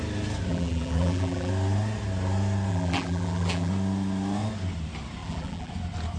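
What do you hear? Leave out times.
Silver Saab 96 rally car's engine being revved repeatedly, the pitch rising and falling in a series of blips.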